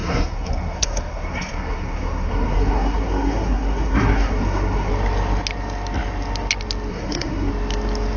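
Mobile crane's diesel engine running steadily, a little louder from about two seconds in, with scattered metallic clinks of the lifting chain and the climber's carabiners.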